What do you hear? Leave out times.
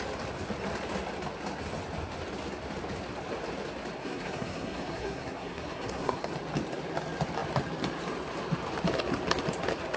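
A 7mm-scale model train rolling in, its wheels clicking over the rail joints and pointwork.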